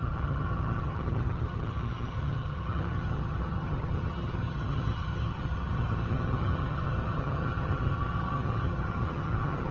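Sur-Ron electric dirt bike riding along, its motor giving a steady high whine under heavy wind rush on the microphone.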